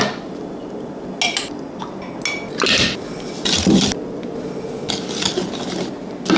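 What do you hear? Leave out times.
Kitchen preparation sounds.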